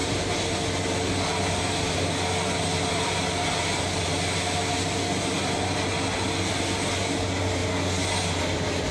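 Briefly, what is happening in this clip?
Light truck's engine running steadily under way, heard from inside the cab as an even, continuous drone mixed with road noise.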